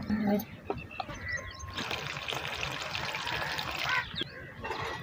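Chicken pakoras frying in hot oil in a pot over a wood fire: a faint sizzle full of fine crackling that starts about one and a half seconds in. Before it, a few faint clinks of a spoon stirring batter in a ceramic bowl.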